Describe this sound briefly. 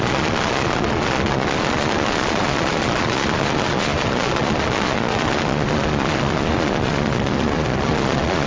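Wind buffeting the microphone on a moving motorcycle, a loud steady rush with the motorbike's engine and road noise under it.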